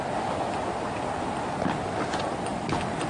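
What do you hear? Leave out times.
Footsteps on burnt debris: a handful of irregular light crunches and knocks.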